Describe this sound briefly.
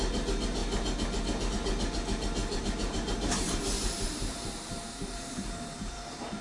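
Randen Mobo 621 tram car standing at a station.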